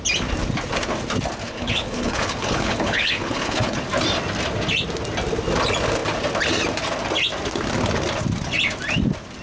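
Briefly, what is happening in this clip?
A flock of budgerigars and cockatiels chattering with many short chirps, with wings fluttering now and then.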